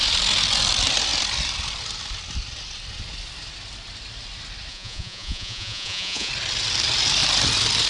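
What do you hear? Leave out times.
Small live-steam test sled with a vertical boiler running along garden railway track.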